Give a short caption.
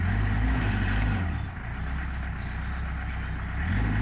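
LDV 400 Convoy van's engine revved hard in three surges through a noisy exhaust.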